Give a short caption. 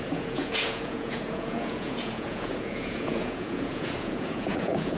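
Indistinct voices of people talking.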